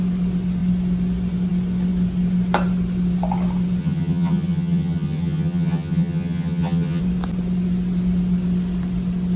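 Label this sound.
pouring water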